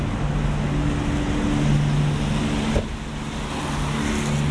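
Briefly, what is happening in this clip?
Street traffic on a rain-wet road.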